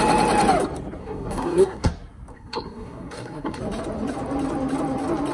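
Janome 1030MX computerised sewing machine stitching with a steady motor whine that stops about half a second in. A click follows, and from about the middle the machine runs again at a lower pitch for about three seconds, stopping just after the end.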